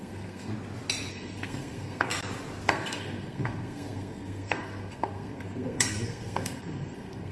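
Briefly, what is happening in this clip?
Kitchen dishes and utensils being handled.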